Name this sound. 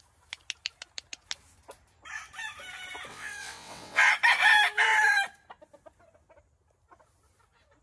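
rooster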